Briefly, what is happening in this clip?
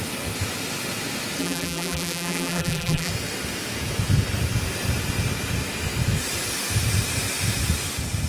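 Glassworking torch burning with a steady hiss and an uneven low rumble as borosilicate glass is heated in its flame.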